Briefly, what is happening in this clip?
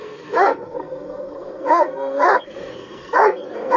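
Kangal shepherd dog barking at another dog: about twenty short barks in quick runs of two to four, with brief pauses between the runs.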